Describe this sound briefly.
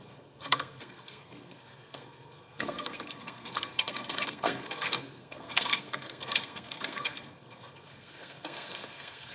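Sewing machine stitching through fabric, in two runs.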